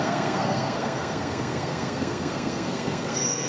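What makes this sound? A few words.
traffic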